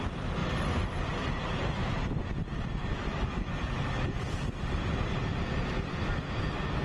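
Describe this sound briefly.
Metra commuter train's stainless-steel bilevel passenger cars rolling past close by, a steady noise of wheels on the rails.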